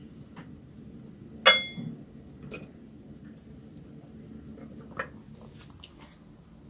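Tableware being handled on a table: one sharp clink with a brief ring about one and a half seconds in, then a few fainter taps and clicks over a low hum.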